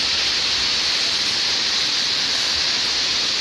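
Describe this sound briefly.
Waterfall pouring over rock ledges into a shallow pool: a steady, loud rush of falling and splashing water.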